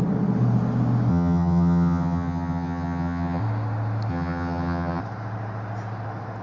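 A motor vehicle engine running nearby: a steady low hum that drops a little in pitch about one and a half seconds in, then slowly fades.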